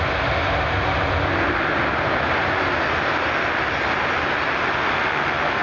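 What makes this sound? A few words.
motorcycle engines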